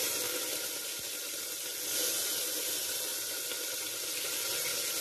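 Chopped onion, green chillies and curry leaves sizzling steadily in hot oil in a pressure-cooker pot, just added to the oil. A wooden spoon stirs them, knocking lightly against the pot twice near the end.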